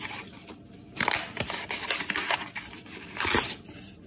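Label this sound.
paper packaging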